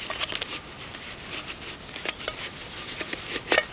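Cord being pulled out of a cylindrical container by hand: scattered rustles and small clicks, a cluster at the start, and one sharp click, the loudest sound, near the end.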